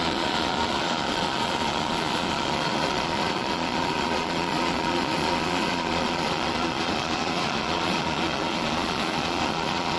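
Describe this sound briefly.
Vertical lathe running steadily while its tool cuts a groove in a large steel ring: an even machine hum with several steady tones over it.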